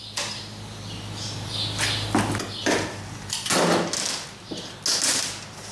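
Clear plastic tubing and a metal dipstick being handled and laid on a wooden table: several brief swishes and light knocks, over a steady low hum.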